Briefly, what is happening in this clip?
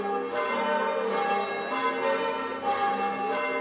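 Church bells ringing, strike after strike in steady succession, each bell ringing on into the next.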